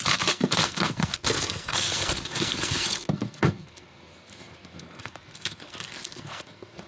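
Parcel wrapping crinkling and tearing as it is pulled open, with a sharp snap about halfway through. After that, quieter small clicks and scrapes as scissors cut the seal on the cardboard box.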